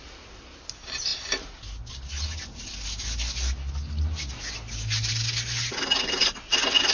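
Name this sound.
scraping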